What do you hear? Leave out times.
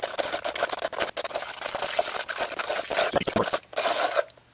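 Metal spoon stirring and scraping ITC 100HT ceramic coating mixed with distilled water in a plastic tub: a continuous gritty scraping.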